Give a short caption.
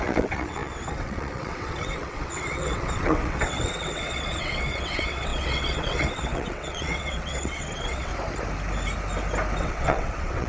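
Caterpillar crawler excavators working: a steady low engine rumble with a wavering high squeal through most of it, and scattered short knocks.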